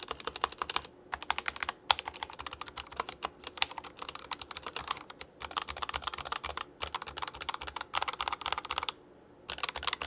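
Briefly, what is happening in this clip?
Typing on an Akko ACR mechanical keyboard kit with a translucent polycarbonate-style case, fitted with lubed Akko Jelly Pink linear switches and stock stabilizers, with no case foam. Fast runs of key clacks are broken by brief pauses.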